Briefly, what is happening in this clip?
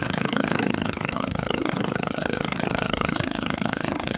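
Longtail boat engine running at a steady drone with an even pitch.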